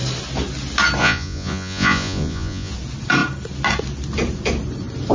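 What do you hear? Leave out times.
Sliced onions frying in a little oil in a nonstick frying pan, with a faint sizzle, while a steel slotted spoon stirs them, scraping and clinking against the pan a few times.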